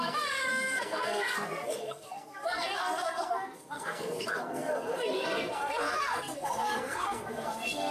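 A group of children chattering, many voices overlapping one another.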